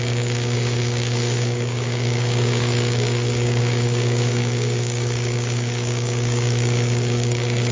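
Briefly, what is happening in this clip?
Lincoln TIG welder's AC arc on aluminum, a steady electric buzz with a hiss over it as filler rod is fed into the weld puddle.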